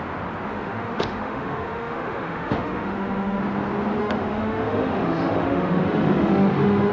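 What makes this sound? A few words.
vehicle engine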